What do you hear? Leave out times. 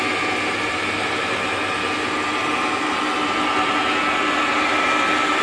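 SAJO vertical milling machine running: a steady machine hum with several constant tones above it, unchanging throughout.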